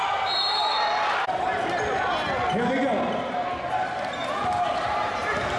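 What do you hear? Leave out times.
Basketball dribbled on a hardwood gym court, with players' and spectators' voices and shouts echoing around the gym.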